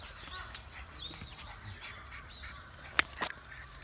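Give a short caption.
Birds calling: many short, arching high calls overlap in quick succession.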